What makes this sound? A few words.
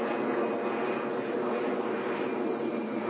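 golf club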